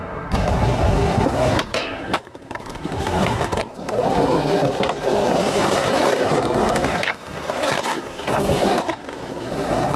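Skateboard wheels rolling over rough concrete in a continuous gritty rumble, with a few sharp clacks of the board about one and a half seconds in and again near the end.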